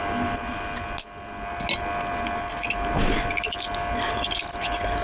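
A balut eggshell tapped sharply about a second in and again a moment later, then small crackling clicks as the shell is picked open with the fingers.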